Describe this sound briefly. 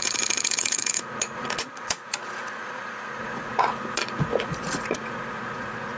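Coffee being made at a kitchen counter.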